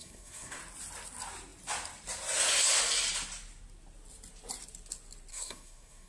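Light clicks and scrapes of a steel pick working on the internal parts of a Jericho 941 FB pistol frame during disassembly. Near the middle, a louder hiss swells and fades over about a second and a half.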